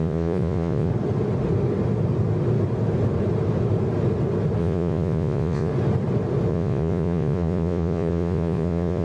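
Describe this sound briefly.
Cabin noise of a Boeing 777-300ER in cruise at 35,000 feet: a loud, steady, low rush of airflow and the GE90 engines, even throughout.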